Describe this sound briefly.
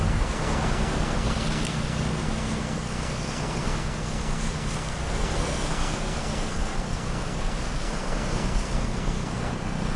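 Small ocean waves surging and splashing over the boulders of a rock jetty, with wind buffeting the microphone in a steady low rumble.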